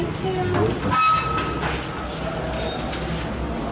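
Indistinct background voices over a steady room hum, with a brief sharp sound about a second in.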